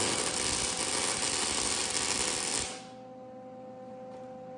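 Wire-feed welder laying a tack weld on a steel motorcycle frame: a steady crackling sizzle of the arc that cuts off sharply about three seconds in.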